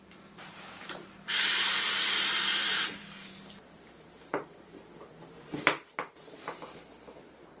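A washbasin tap runs for about a second and a half, turned on and shut off sharply. Then come a few light clicks and knocks of a plastic cup being handled at the sink.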